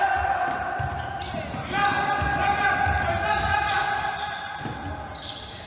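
A basketball being dribbled on a gym floor: repeated dull bounces, echoing in a large hall. Over it, voices shout in long held calls that fade near the end.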